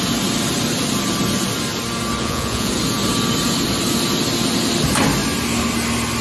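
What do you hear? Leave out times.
Hydraulic metal baler running: a steady hum and whir from its hydraulic pump and motor.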